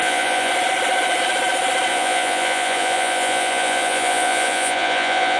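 Power sander running steadily against the steel dump body of a truck, a constant whine over a rough rubbing grind, taking the surface down ahead of priming.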